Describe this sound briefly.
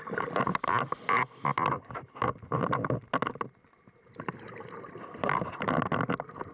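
Scuba diver breathing through a regulator underwater.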